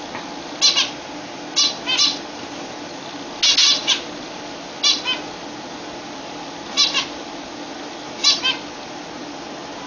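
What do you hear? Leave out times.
Zebra finches calling: short, nasal beeping calls repeated at irregular intervals, often two or three in quick succession.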